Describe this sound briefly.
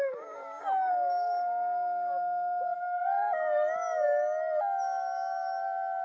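A pack of wolves howling in chorus: several long, overlapping howls at different pitches, held and gliding up and down.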